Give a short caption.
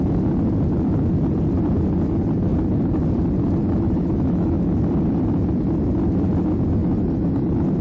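Boeing 737-800 on its take-off roll heard from inside the passenger cabin: its CFM56-7B engines running at take-off thrust, a loud, steady, deep rumble with a rushing hiss over it.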